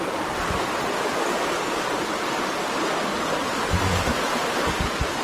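Steady rushing of shallow stream water flowing through a culvert pipe, with a few short low thumps about half a second in and twice more near the end.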